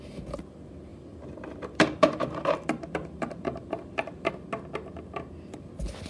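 Hard plastic toy figures being moved by hand and tapped against a wooden floor, making a quick irregular run of light clicks, then a brief rustle near the end.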